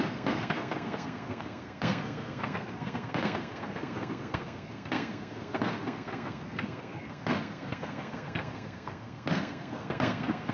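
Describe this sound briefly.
Aerial firework shells bursting overhead in a steady run of booms and sharp bangs.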